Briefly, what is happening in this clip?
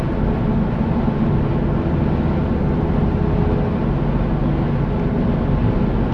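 Steady road noise inside a moving car's cabin.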